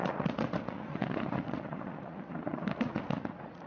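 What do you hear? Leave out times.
Fireworks fired from the sides of a skyscraper: a dense, unbroken run of overlapping bangs and crackling.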